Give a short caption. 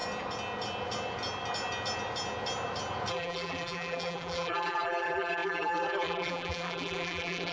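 Approaching Union Pacific freight train.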